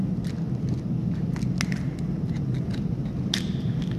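A few sharp small clicks of a metal bead chain and the white plastic clutch mechanism of a roller blind as the chain is handled and fitted into it, the loudest near the end, over a steady low hum.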